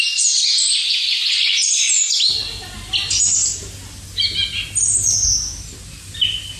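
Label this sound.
bird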